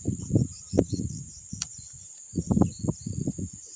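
Insects buzzing steadily at a high pitch, overlaid by irregular, louder low bumps and rumbles, with a single sharp click about halfway through.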